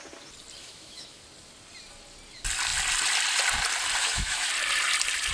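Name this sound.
water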